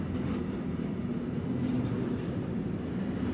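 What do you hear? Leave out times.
Intermodal freight train wagons loaded with truck semi-trailers rolling past close by: a steady, loud rumble of steel wheels on rail, with high ringing tones from the wheels at times.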